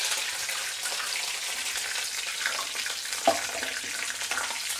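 Curry leaves sizzling and spluttering in hot oil in an aluminium kadai, along with tempering mustard seeds, urad dal, fennel and crushed garlic: a steady frying hiss with small crackles. There is a single sharp click about three and a half seconds in, and the pan is stirred near the end.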